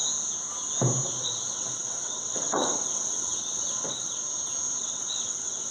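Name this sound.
crickets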